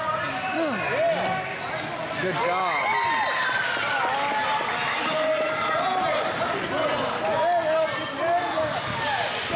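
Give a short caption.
Basketball bouncing on a hardwood gym floor during a game, amid the overlapping voices of players and spectators calling out.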